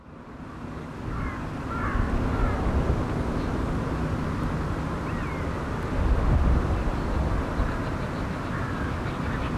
monheim, rheinwiesen, gänse
ansammlung von gänsen an einem frühlingsmorgen am hochwasser tragenden, windigen rheinufer
soundmap nrw:
social ambiences, topographic field recordings